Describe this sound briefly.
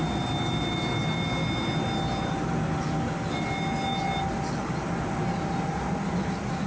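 Steady hum of operating-room equipment.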